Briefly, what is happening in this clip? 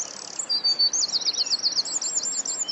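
Several songbirds singing and chirping, with rapid trills, over a soft even hiss.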